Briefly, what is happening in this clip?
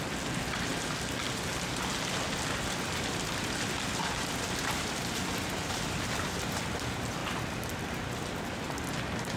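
Ice falling from ice-coated trees as it thaws: a steady, rain-like clatter of many small hits.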